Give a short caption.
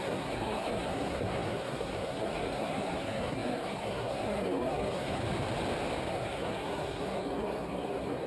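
Steady rushing wind noise on an open grass field, swelling and easing slowly, with no engine tone heard.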